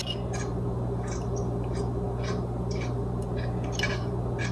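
Kitchen utensils against a dish: a quick pair of sharp clinks at the start, then scattered light ticks and taps, over a steady low hum.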